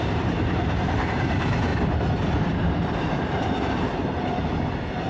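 Double-stack intermodal freight train rolling past, its loaded container well cars running steadily on the rails with a continuous wheel-and-rail rumble.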